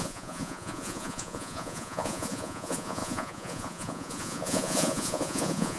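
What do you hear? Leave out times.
Guinea pigs pulling at and chewing hay: a soft, continuous rustle of dry hay with many small crunchy ticks from munching.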